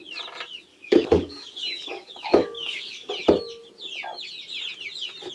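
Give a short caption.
Chickens clucking and calling, over a dense, steady chatter of short high-pitched chirps.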